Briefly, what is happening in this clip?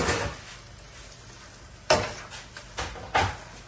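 A cooking utensil knocking and scraping against a pot.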